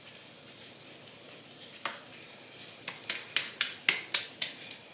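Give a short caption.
Hands patting and pressing arepa dough.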